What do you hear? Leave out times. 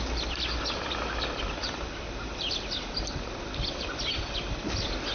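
Dog sniffing and snuffling with its nose in fresh snow: faint, scattered short snuffles and soft crunches.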